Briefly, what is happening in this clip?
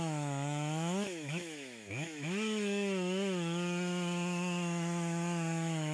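Husqvarna 572 XP two-stroke chainsaw with a modified muffler cutting through a gum log at full throttle in four long cuts, the revs dropping briefly between them.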